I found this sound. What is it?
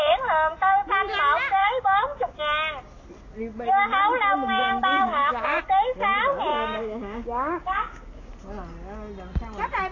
Speech > Solo speech
Thịt Heo, Cánh Gà, Đùi Gà, Cá Linh, Mực, Dưa Hấu Không, Mấy Chị Ơi!
Woman sell stuff. Record use iPhone 7 smart phone 2025.05.08 08:42
sell, business, female, woman, voice